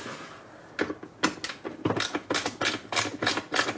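Screwdriver backing a screw out of a plastic battery compartment, a quick regular clicking about five times a second that starts about a second in.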